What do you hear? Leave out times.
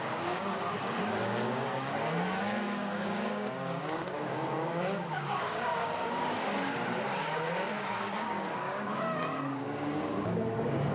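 Nissan S-chassis drift cars sliding in tandem. Their engines rev hard, the pitch swinging up and down again and again as the drivers work the throttle, and over them runs continuous tyre screech.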